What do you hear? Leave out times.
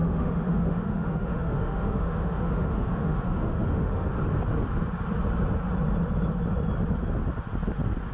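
Steady wind noise and road rumble on a racing bicycle's onboard camera at about 26 mph.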